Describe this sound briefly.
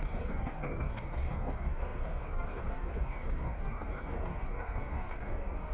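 Freight train cars rolling past close by: a loud, steady rumble of steel wheels on the rails.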